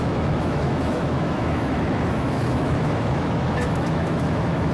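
Steady drone of running air blowers, with a constant low hum under it and a few faint clicks.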